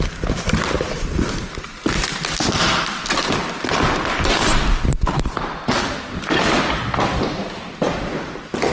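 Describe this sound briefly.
Footsteps scuffing and knocking across a debris-strewn concrete floor, in an irregular series.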